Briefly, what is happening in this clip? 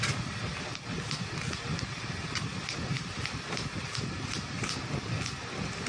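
Kitchen knife slicing a red onion on a wooden cutting board.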